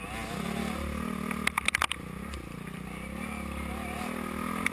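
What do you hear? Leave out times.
Dirt bike engine running hard under the rider's throttle, its pitch rising and falling, heard close up on the moving bike. Clatter and knocks sound out as the bike rides over the rough trail.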